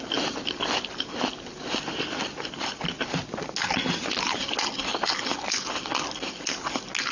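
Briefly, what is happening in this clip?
Close-up crunching and chewing of a crisp red apple: bites snap through the flesh and are chewed with wet, crackly crunches.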